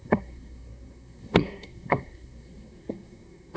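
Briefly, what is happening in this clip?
Chef's knife slicing through onions and button mushrooms and knocking on a plastic cutting board.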